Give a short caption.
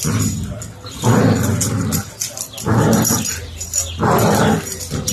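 Huskies growling and grumbling in play over a tug toy.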